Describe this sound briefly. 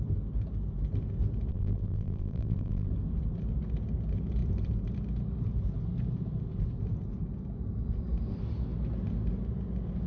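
A vehicle driving along the road, its engine and tyre noise a steady low rumble, with faint small rattles and clicks over it.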